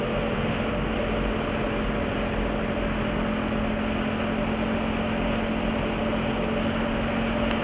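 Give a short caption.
Yamaha MT-07's parallel-twin engine through an aftermarket Jeskap GP Carbon exhaust, pulling under load in fourth gear up a mountain road, with wind rush.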